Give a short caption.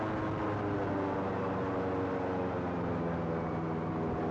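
Airboat engine and propeller running loud.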